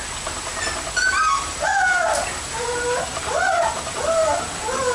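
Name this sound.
puppy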